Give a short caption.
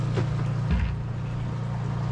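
A boat's engine running with a steady low drone.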